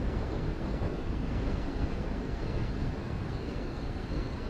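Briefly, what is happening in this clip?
Wind buffeting the microphone of a motorcycle riding at road speed, over the low, steady running of its engine and tyre noise.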